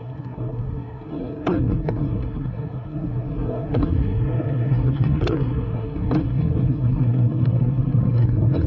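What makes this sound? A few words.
bicycle ride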